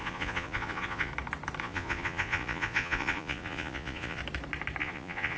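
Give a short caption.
Typing on a Tofu60 mechanical keyboard with an FR4 plate, lubed KS-3x47 switches and foam-dampened case, keys struck in fast runs with short pauses.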